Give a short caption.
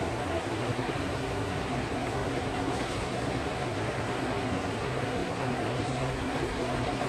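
Steady hum and hiss of workshop machinery, with two low steady tones running under an even noise and a few faint small ticks.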